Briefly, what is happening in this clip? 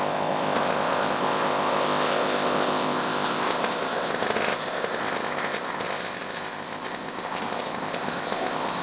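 A pack of flathead-class racing go-karts running together at racing speed on a dirt oval, their small engines making a steady, loud, dense buzz.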